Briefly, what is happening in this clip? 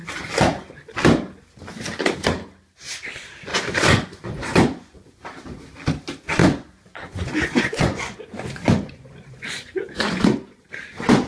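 Pit bull biting into balloons.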